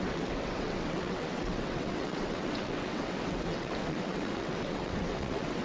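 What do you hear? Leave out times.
Mountain stream running steadily over rocks into a pool, an even rush of flowing water.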